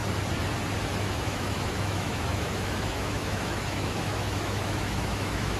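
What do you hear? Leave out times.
Steady, even rush of water churning into a koi pond, with a low hum underneath.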